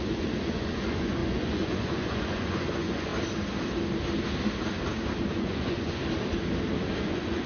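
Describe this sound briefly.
Freight train of open-top hopper cars rolling past: a steady, loud rumble of steel wheels on rail, with irregular clacking over the rail joints.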